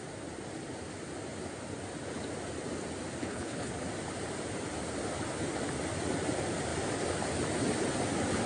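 Mountain stream rushing over rocks: a steady rushing noise that grows gradually louder.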